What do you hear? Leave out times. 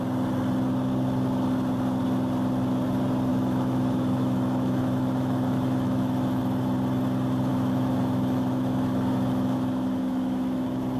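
Cirrus SR22's six-cylinder piston engine and propeller droning steadily in cruise, heard inside the cabin.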